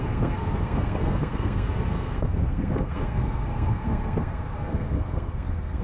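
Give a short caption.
Small motorcycle engine running steadily on the move, under a heavy low rumble of wind buffeting the microphone.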